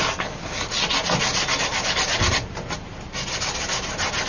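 Fine sandpaper, held by hand, rubbed back and forth over a hardened hot-glue patch on a plastic lawn-tractor hood grille, in quick rapid strokes with a short pause about two and a half seconds in. The patch is being smoothed before primer.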